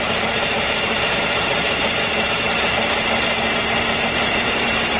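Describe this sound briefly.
Horse-powered sweep turning a tumbling rod and gear jack to drive a Case Agitator threshing machine: a steady, unchanging mechanical rattle with a constant hum.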